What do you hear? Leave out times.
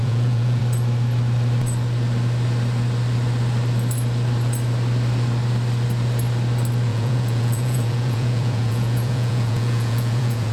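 Steady low hum of kitchen equipment running, with a few light clicks and taps as boiled bagels are scooped out of the pot.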